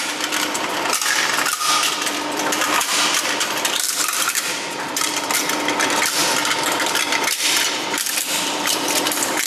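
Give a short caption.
Twin-shaft shredder crushing an original Sony PlayStation console: dense, continuous cracking and crunching of hard plastic over a steady drone of the machine.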